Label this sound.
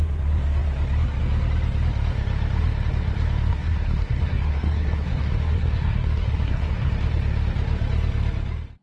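motorcycle engine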